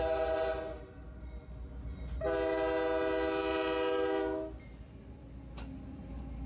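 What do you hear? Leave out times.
CSX freight locomotive's air horn sounding the grade-crossing signal: long, long, short, long.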